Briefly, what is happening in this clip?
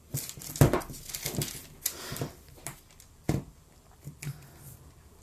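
Craft supplies being handled: packaging and tissue paper crinkling and rustling, with a few sharp knocks as items such as plastic jars are set down.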